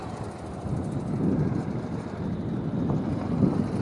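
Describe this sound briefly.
Vehicle engine noise from outside, a continuous rumble that swells and fades.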